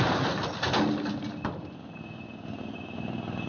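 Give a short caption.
SANY hydraulic excavator's engine running under load as it digs rock.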